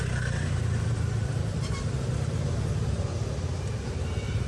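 Steady low rumble of motor vehicle engines running, as in street traffic, with a couple of light clicks.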